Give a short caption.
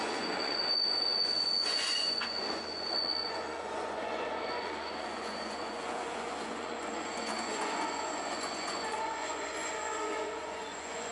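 Long Island Rail Road bilevel commuter train passing, led by cab car 5007.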